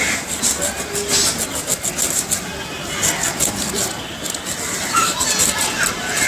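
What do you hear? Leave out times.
Hilsa fish being sliced into steaks on a boti, its upright curved blade pushed through scales and bone.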